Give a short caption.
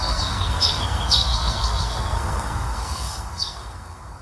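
Outdoor ambience: small birds chirping and twittering over a low, steady rumble.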